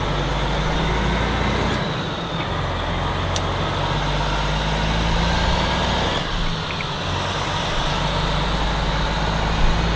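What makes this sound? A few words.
truck engine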